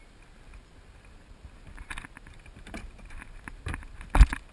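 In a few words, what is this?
kayak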